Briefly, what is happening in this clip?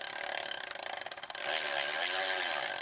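Xentis Mark1 carbon rear wheel spinning fast on a road bike, its freehub buzzing over a high whirring hiss.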